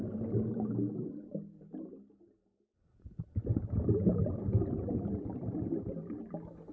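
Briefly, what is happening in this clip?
A snorkeller's breathing through the snorkel, heard through an underwater camera.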